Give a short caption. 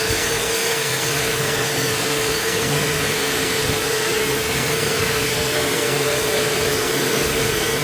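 Electric drill running with a wire wheel brush pressed against rusty metal, scrubbing off the rust: a steady motor whine under a rough, continuous scraping hiss.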